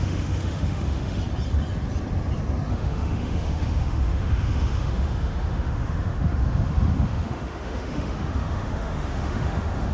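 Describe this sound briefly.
City street traffic.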